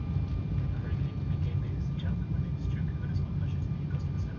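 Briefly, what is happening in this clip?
Steady cabin noise of an Embraer E190 airliner in flight: a deep drone of the airflow and its General Electric CF34 turbofan engines, with a few faint steady whine tones above it.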